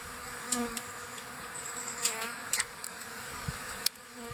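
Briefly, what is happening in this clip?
A swarm of bees buzzing steadily around birdseed feeders, with single bees droning close past now and then. Scattered sharp pings of birdseed being flicked out of the feeders by the bees.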